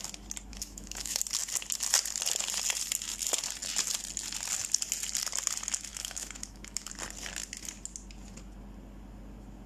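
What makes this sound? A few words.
wrapper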